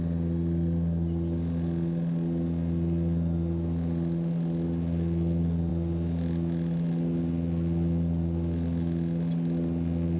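Twin turboprop engines and propellers of an Antonov An-24RV heard inside the passenger cabin: a loud, steady, deep drone with a slow throb that comes round about every two and a half seconds.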